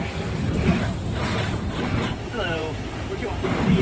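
Water jets in an automatic car wash tunnel spraying against a pickup's windshield and body, heard from inside the cab as a steady rushing hiss.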